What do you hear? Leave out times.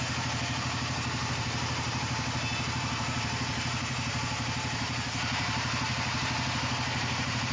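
Sawmill band saw running steadily and cutting a sengon (albasia) log as it is carried through the blade, over a constant low machine hum.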